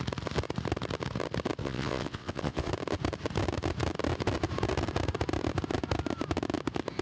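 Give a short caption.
Fireworks going off in a dense, continuous barrage: rapid overlapping shell bursts and crackling with no gaps.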